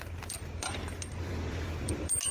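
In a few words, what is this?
impact wrench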